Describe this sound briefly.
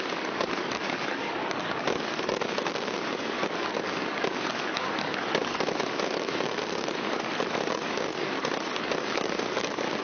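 Fireworks going off in a dense, unbroken stream of crackles and pops, steady in loudness with no pause and no single blast standing out.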